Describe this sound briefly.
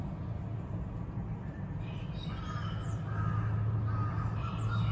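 A bird calling several times in the background over a steady low hum.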